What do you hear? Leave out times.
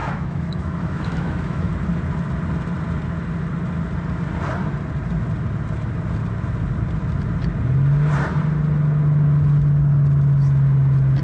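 Infiniti Q50 exhaust with the mufflers removed, the engine droning steadily while driving.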